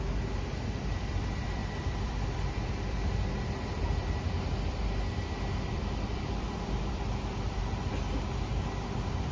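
Engine of a river excursion boat running steadily, heard on deck while under way, with a steady rushing of wind and water.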